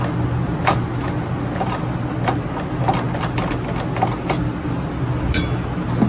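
Light metallic clicks and ticks of a small bolt being handled by hand, with a louder click a little over half a second in and a sharp, briefly ringing metal clink just before the end, over a steady low hum.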